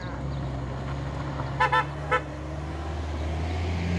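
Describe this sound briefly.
Vehicle engines labouring up a steep dirt climb.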